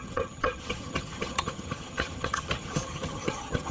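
Sharp knocks with a short hollow ring: three in quick succession in the first second, then scattered single clicks.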